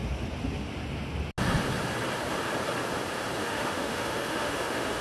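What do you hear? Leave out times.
Waterfall rushing steadily, a loud even hiss of falling water.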